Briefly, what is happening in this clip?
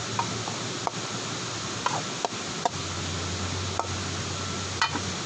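A wooden spatula stirring shredded rattan shoots in a metal wok, giving irregular clicks and scrapes against the pan, over the steady rush of a nearby waterfall.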